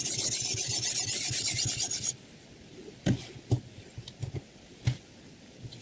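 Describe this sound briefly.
A diamond sharpening stone on a guided-angle sharpener's arm stroked rapidly back and forth along a VG10 chef knife's edge.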